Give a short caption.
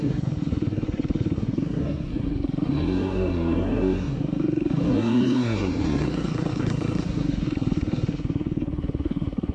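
Dirt bike engine heard from on the bike, revving up and down in repeated short bursts as the rider works the throttle along a trail.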